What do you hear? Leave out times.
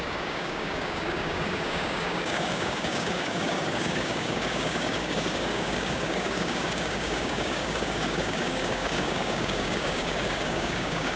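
Hot spring water pouring over rocks into a small rock pool, a steady splashing rush.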